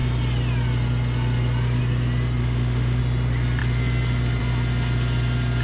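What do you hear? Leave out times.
A fishing boat's engine running steadily, a constant low drone. Fainter higher tones sit above it.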